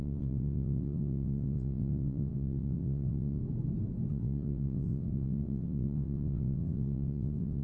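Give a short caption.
Steady cabin noise of an Airbus A330neo in flight: an even, low rumble of engine and airflow noise with no change in level.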